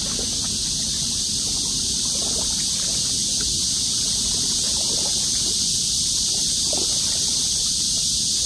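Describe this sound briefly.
Small river waves lapping and splashing against a rocky bank, under a steady high hiss.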